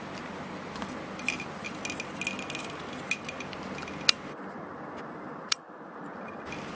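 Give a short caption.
Small hard-plastic clicks and rattles as a clear plastic razor-cartridge case and packaging are handled, over a steady hiss.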